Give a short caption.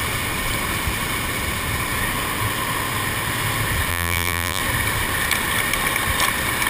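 Wind rumbling on a helmet camera's microphone, with a few light clicks and knocks of steel carabiners and lanyard hardware being handled.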